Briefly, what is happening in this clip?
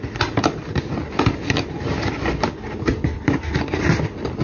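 A glass tea set and its packaging being handled: a string of light clicks and knocks.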